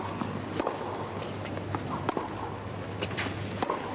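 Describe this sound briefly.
Tennis rally on a hard court: sharp racket strikes on the ball.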